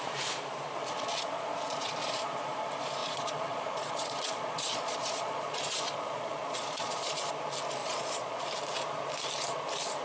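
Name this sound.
spoon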